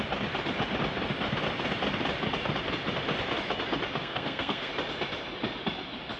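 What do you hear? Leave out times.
Steam locomotive hauling a passenger train comes up and crosses a timber trestle bridge, its running noise growing loud.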